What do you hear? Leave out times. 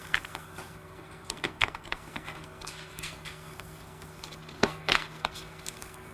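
Scattered light clicks and knocks of a screwdriver working Phillips screws and of plastic motorcycle cover parts being handled.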